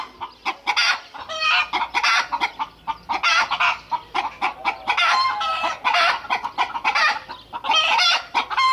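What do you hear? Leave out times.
A flock of hens clucking and squawking in a steady run of short calls. They are stirred up by a new rooster just added to the flock.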